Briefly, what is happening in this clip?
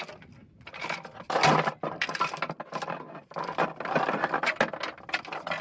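Linked belt of machine-gun cartridges rattling and clinking against a metal ammunition box as it is laid in, a near-continuous metallic clatter with a few sharper clacks.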